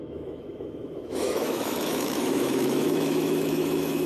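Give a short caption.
Radio-controlled model tank's sound unit playing a simulated heavy-tank engine.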